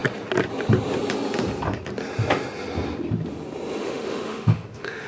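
Scattered light clicks and knocks at irregular intervals over a steady hiss: handling and movement noise of someone moving about a small boat cabin with a handheld camera.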